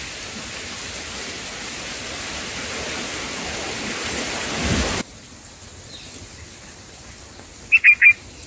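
A steady hiss that cuts off suddenly about halfway. Then, about eight seconds in, three short, loud, high calls in quick succession from a bulbul at its nest.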